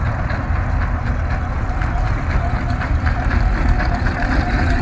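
Small wheeled sidewalk robot driving along concrete, with a steady low rumble and a faint wavering whine.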